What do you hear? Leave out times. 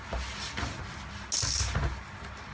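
A cardboard shipping box being handled and opened by hand: scattered knocks, taps and clicks on the cardboard.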